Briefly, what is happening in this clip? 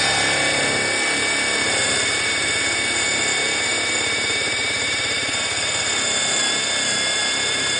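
Ingco 400 Nm brushless cordless impact wrench, fitted with a drill bit, boring into concrete.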